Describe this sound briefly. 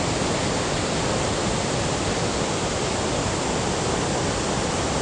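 Shallow rocky forest stream rushing over boulders and small cascades: a steady, even rush of running water.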